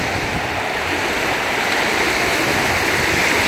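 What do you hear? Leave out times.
Small lake waves lapping and washing onto a pebble beach in a steady, surging hiss.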